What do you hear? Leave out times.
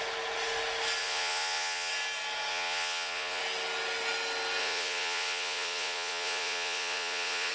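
DeWalt circular saw spinning up and cutting a long run through a sheet of plywood, its motor whine holding steady as the blade goes through the wood.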